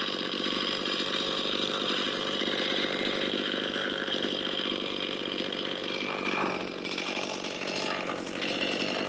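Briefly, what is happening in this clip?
Stihl MS271 Farmboss 50cc two-stroke chainsaw running.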